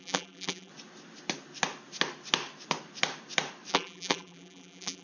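Soft-faced mallet tapping the IMS bearing cover into the engine case of a Porsche Boxster S: a steady run of sharp taps, about three a second, with a short pause near the end. The taps are easing the slightly misaligned cover into its seat.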